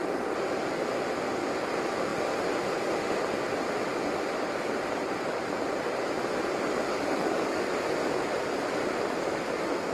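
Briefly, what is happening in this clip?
Steady airflow rushing over the onboard camera of a Delta Speed XS RC delta-wing model in flight.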